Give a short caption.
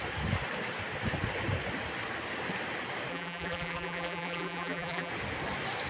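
Steady rush of flowing river water around rocks, with a few soft low bumps.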